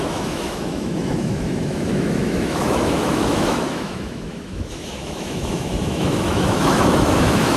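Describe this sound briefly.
Surf breaking on a beach.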